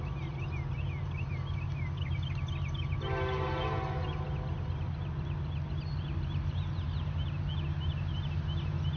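An approaching diesel locomotive's horn sounding in separate blasts: one ending just as the sound begins, one starting about two and a half seconds in, and another starting near the end. Underneath is the steady low rumble of the train's diesel engines. Birds chirp in the gaps between blasts.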